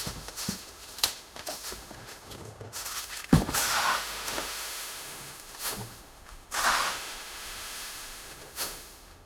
Rijeka, Croatia - Leavs After Wind